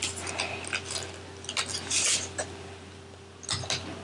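Scattered short plastic clicks and rustles of a UHC mini Uzi airsoft gun being handled, the sharpest clicks about two seconds in and again near the end.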